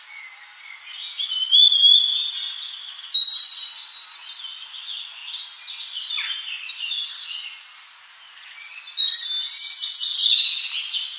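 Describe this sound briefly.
A songbird singing.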